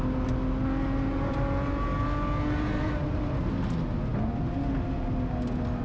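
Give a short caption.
Lotus Exige's supercharged 3.5-litre V6 heard from inside the cabin, driven hard on track.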